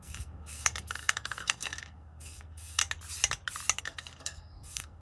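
Aerosol can of Rust-Oleum flat white spray paint hissing in many quick, short, irregular spurts as paint is sprayed onto a tumbler.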